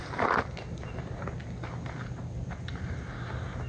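A brief sound about half a second in, then faint crunching footsteps in dry leaf litter.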